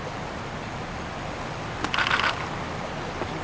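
Steady outdoor background hiss of a golf course broadcast feed, with a commentator's short exclaimed "Oh" a little past halfway.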